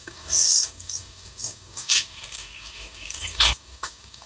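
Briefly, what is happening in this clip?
Close-miked eating: a person chewing and crunching sambal-covered fried chicken and tearing it apart with the fingers, with many short, irregular crunches and wet clicks.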